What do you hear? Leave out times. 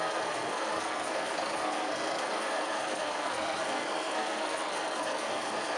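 Komatsu six-cylinder turbocharged marine diesel engine running, a loud, steady mechanical din heard up close in the boat's engine room.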